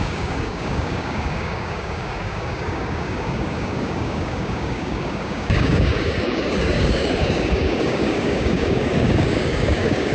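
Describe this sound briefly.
Surf breaking on a sandy beach, a steady wash of waves, with wind buffeting the microphone in gusts. The background changes abruptly a few times as the shots cut.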